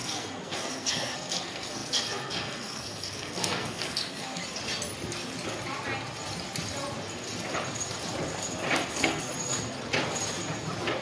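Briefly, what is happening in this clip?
Hooves of walking draft-horse teams clip-clopping on a sand arena floor, an irregular run of soft knocks.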